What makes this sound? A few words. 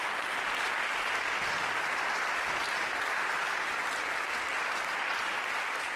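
applause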